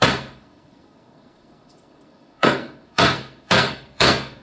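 Claw hammer striking a stack of glued wood strips on a workbench: one blow, a pause of about two seconds, then a steady run of five blows about two a second, each a sharp knock with a short ring.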